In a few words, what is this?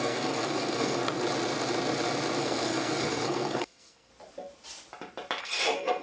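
drill press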